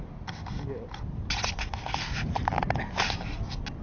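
Close-up scraping and rustling from hands gripping and rubbing on the metal top post of a rope climbing net, in quick irregular bursts that thicken from about one and a half seconds in.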